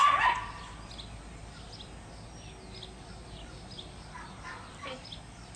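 A short, loud animal call just after the start, over faint repeated bird chirps.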